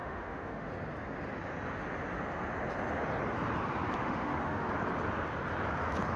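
Steady city street traffic noise from cars on a wide road, growing a little louder in the second half as a car passes close by.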